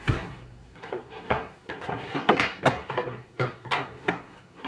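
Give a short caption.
A run of knocks, clunks and clicks from household things being handled and put away: cabinet and appliance doors and a kitchen drawer, with plastic food packets rustling.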